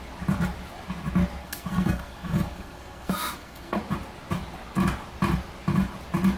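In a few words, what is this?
knife chopping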